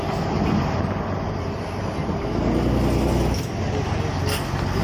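An engine running with a low, steady rumble and a deep hum that grows stronger about halfway through.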